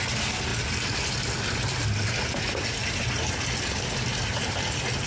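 Steady rushing background noise, with two faint clicks a little past halfway.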